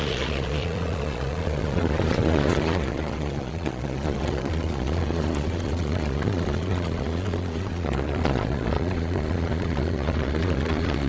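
Engine of an open off-road vehicle running steadily at road speed, with wind noise from the open cab. The engine note wavers briefly about two and a half seconds in, then settles again.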